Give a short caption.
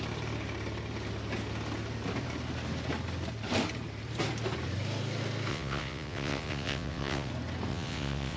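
Side-by-side UTV engine running as it drives along an icy, snowy trail, its low hum shifting in pitch as the throttle changes.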